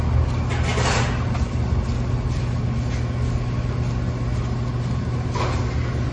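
Steady low mechanical hum, with two brief faint hisses, about a second in and near the end, as the nut on the high-pressure fuel pump's feed line is cracked open to let out fuel pressure.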